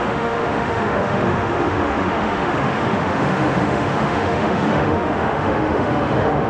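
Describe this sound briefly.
Airbus A321 jet engines: the steady roar of an airliner climbing out after takeoff.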